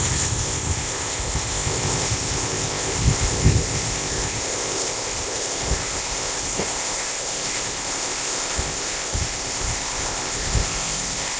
Sound effects > Natural elements and explosions
WATRFoun-Samsung Galaxy Smartphone, CU Huge, Sprays, Splashes, Distant Traffic Nicholas Judy TDC
Huge water fountain sprays and splashes with distant traffic.